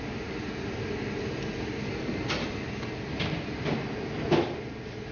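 Steady low rumble of background noise with four sharp clinks in the second half, the loudest near the end, like a metal ladle knocking against a stainless steel steam-table pan.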